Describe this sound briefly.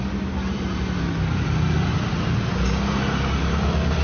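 Street traffic.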